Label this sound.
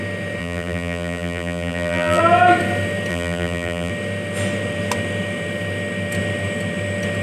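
machine hum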